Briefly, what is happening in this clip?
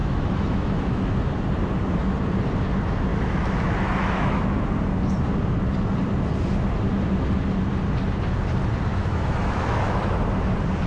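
Steady drone of a vehicle travelling along a street, with a constant low hum and wind rushing over the microphone.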